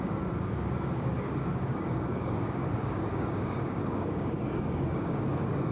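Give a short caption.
Korail Class 8200 electric locomotive and its passenger coaches rolling past at close range: a steady rumble of motors and wheels that grows slightly louder as the locomotive draws level.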